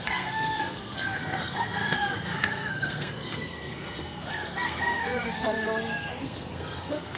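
A rooster crowing, with long drawn-out calls, one in each half.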